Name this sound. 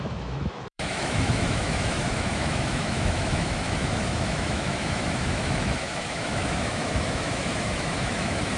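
floodwater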